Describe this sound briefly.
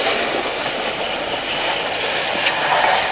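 Steady noise of a concrete road-building site with a truck running, broken by two short lulls.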